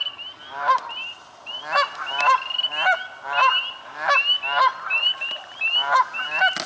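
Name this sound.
goose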